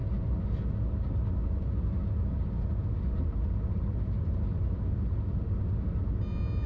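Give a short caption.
A train running along the line.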